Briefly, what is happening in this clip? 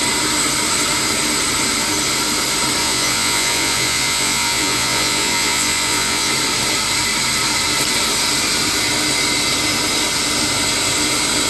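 Thin stream of tap water running steadily into a stainless steel sink, a constant hiss with a few faint ticks.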